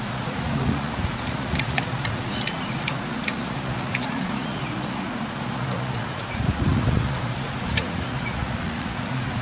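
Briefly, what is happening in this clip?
A steady motor hum runs throughout. Over it come scattered light metal clicks and clinks of a hand wrench spinning lug nuts onto a trailer wheel.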